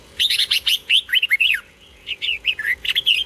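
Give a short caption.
Red-whiskered bulbul singing.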